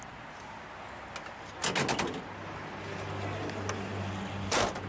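Sharp latch clicks on a 1963 Chevrolet Corvette body: a quick cluster about two seconds in and one loud knock near the end, as the car is opened up to get at the hood. A steady low hum sets in about halfway.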